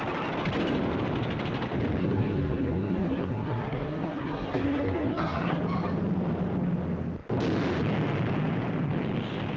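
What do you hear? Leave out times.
Dense, continuous battle gunfire of rifles and machine guns, with a few brief breaks, heard through the dull, narrow sound of an old film soundtrack.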